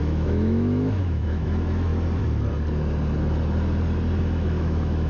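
Can-Am Outlander ATV engine running under way, the revs rising about half a second in and then holding steady.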